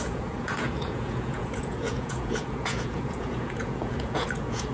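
A person chewing a mouthful of rice noodles, with a few soft scattered clicks and taps, over a low steady hum.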